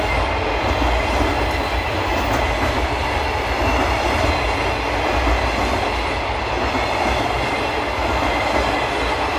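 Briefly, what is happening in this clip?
A long container freight train rolling past close by behind a DD51 diesel locomotive.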